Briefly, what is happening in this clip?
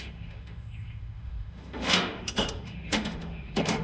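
Wrench and steel parts of an Oliver 60 twine baler's drive mechanism clinking and clanking as bolts are worked by hand.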